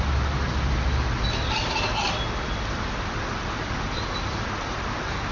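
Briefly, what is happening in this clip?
Light clicks and taps from a plumb bob and its string being handled against a straight edge.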